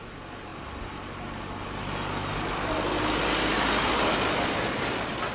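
Ford Mustang GT's V8 driven slowly past at low revs: a steady low engine note with tyre noise on paving. It swells to its loudest about three and a half seconds in as the car passes close, then fades.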